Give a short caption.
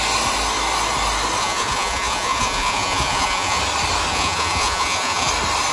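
Handheld electric hair dryer running steadily, a constant rush of blown air.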